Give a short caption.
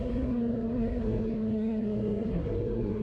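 Suzuki Hayabusa's inline-four engine running at steady highway cruising speed.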